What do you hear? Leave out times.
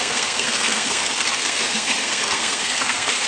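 Steady rush of a stream and waterfall.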